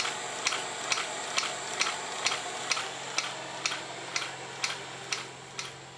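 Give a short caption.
Homemade beta Stirling engine running under blowtorch heat.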